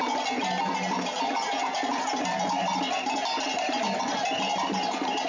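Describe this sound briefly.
A group of voices singing together, with an iron bell struck over and over in a steady rhythm.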